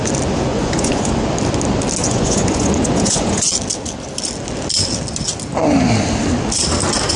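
Light jingling rattle of a lipless crankbait and its treble hooks shaken in the hand, with scattered small clicks.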